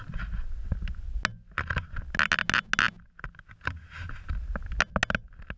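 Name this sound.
boat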